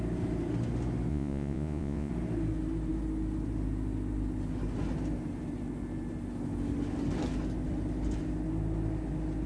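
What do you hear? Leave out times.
Alexander Dennis Enviro400 bus driving along, its engine drone shifting pitch a few times as it changes speed.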